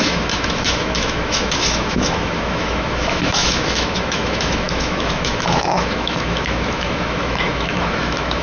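Shih Tzu's claws clicking and tapping irregularly on a hardwood floor as the dog turns and shuffles about. There is a sharper knock about three and a half seconds in and a short, louder burst of sound about five and a half seconds in.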